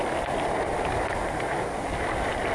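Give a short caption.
Bicycle being ridden over a path: a steady rolling noise from the tyres with scattered small clicks and rattles from the bike.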